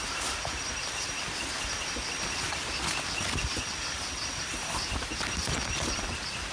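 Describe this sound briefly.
Footsteps and brushing through undergrowth on a rainforest trail.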